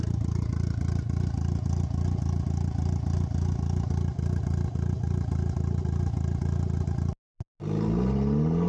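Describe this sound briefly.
Turbocharged Mazda Miata four-cylinder, running with its exhaust dumping straight out of the turbo with no downpipe: loud, with rapid exhaust pulses.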